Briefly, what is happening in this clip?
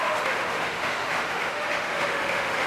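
Concert audience applauding after an orchestral piece ends, the clapping steady, with a few cheering voices rising over it later on.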